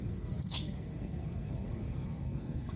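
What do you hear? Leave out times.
Outdoor ambience.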